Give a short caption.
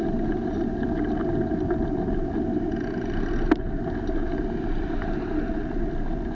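Steady rumble of wind and road noise on a bicycle-mounted SJ4000 action camera, with cars passing on the road alongside.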